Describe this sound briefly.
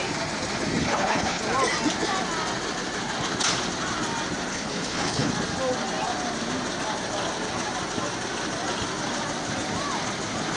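Chatter of a crowd with children's voices around a slow-moving vintage fire truck.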